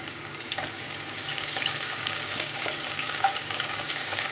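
Chopped onion and garlic sizzling in hot oil with a bay leaf, stirred in the pan, while the tempering (baghar) for a curry fries. The sizzle grows a little louder over the first couple of seconds.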